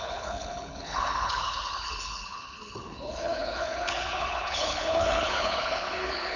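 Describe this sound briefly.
A basketball dribbled on a wooden hall floor, with voices calling out, all echoing in a large sports hall.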